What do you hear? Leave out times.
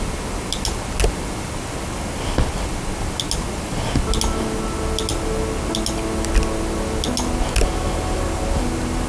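Computer mouse clicking faintly: scattered single clicks and quick double clicks over near silence.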